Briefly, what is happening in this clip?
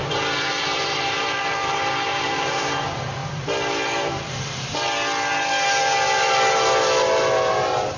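Norfolk Southern freight locomotive's air horn sounding a series of chords.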